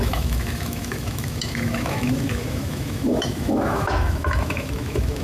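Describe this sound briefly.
Food frying on a hot tabletop griddle as rolled slices of raw pork belly are tipped from a bowl onto it, with a steady sizzle.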